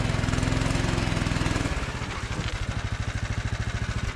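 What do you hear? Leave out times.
Snowdog tracked snow sled's small engine running and revving as the machine is heaved around by hand.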